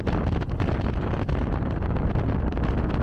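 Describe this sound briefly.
Wind rushing over the microphone at an open side window of a moving Ram 2500 pickup, over the rumble of its Cummins diesel and tyres on the road.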